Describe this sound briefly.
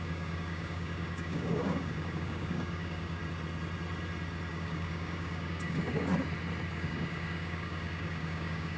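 Steady low hum of a vehicle idling, heard from inside its cabin.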